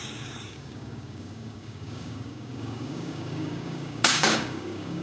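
A single air pistol shot about three and a half seconds in: a sharp crack with a brief hissy tail. A steady low rumble runs underneath throughout.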